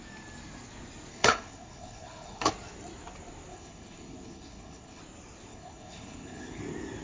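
Two sharp plastic clacks a little over a second apart as a Belgian Malinois snaps at a plastic water bottle dangled on a string.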